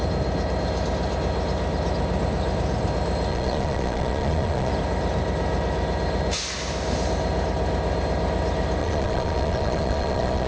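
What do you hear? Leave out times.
British Rail Class 158 diesel multiple unit's underfloor diesel engines running: a steady drone with a constant whine.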